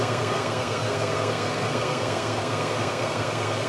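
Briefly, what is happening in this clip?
Hot-air circulator blower on a wood stove running steadily: a constant rush of air over a low hum.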